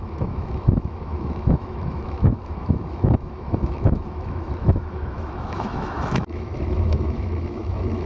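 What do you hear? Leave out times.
Wind noise on a bike-mounted Garmin VIRB camera's microphone and road noise from a road bike riding at about 18 mph, with frequent sharp knocks.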